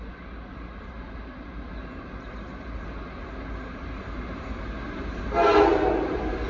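Norfolk Southern coal train's lead diesel locomotives approaching, their low engine rumble growing louder. About five seconds in, the locomotive horn sounds one short blast.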